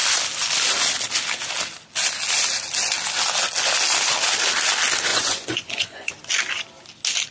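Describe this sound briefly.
Cardboard game box and its parts being handled.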